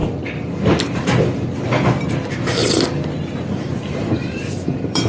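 A person eating bean soup from a metal spoon: quiet chewing and slurping, with a single sharp clink of the spoon on the bowl near the end.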